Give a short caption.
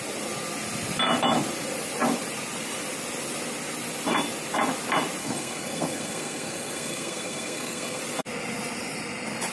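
Steady hiss under a series of short knocks, singly and in quick clusters of two to five, some with a brief metallic ring: a welded steel hydraulic-cylinder piston being handled and knocked against a lathe bed.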